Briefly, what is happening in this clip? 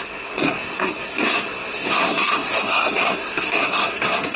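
Metal ladle scraping and stirring sliced onions frying in oil in a metal kadhai (wok), with irregular scrapes and clinks against the pan.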